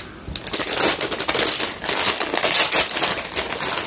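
Packaging crinkling and rustling in irregular flurries as hands rummage through a box of wrapped gifts and handle the items. It is loudest about a second in and again near three seconds.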